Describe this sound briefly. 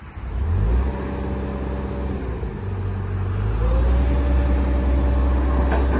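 Komatsu PW130ES wheeled excavator's diesel engine running, its note dipping and coming back up several times as the hydraulic boom is worked.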